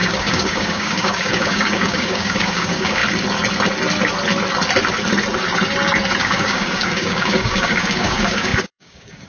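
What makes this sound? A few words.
water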